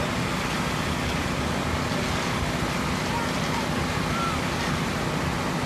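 A steady machine drone with a low rumble and a faint constant hum, even in level throughout, like the motor of an air blower running outdoors.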